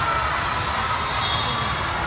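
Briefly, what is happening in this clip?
Volleyballs bouncing on the floor and being hit in a busy gymnasium, over a steady din from the hall.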